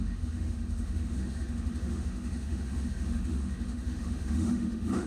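Pontiac Trans Am WS6's LS V8 idling steadily just after starting, heard from inside the cabin, with a couple of brief swells in engine sound near the end.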